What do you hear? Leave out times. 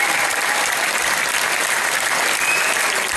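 Large concert audience applauding steadily, with scattered cheering.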